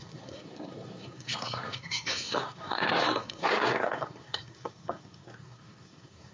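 Plastic tarp groundsheet crinkling and crunching in a few loud bursts as a person shifts and turns on it, with a few sharp clicks afterwards.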